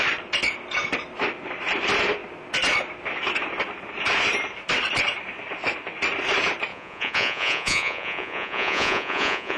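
Irregular knocking, banging and clattering, with short scraping bursts in between.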